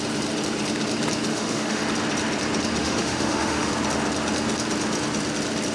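Small electric motor running steadily on a bench test rig for a hand-lever plate friction clutch: a steady hum with a light, even mechanical clatter from the pulley, shaft and roller chain drive.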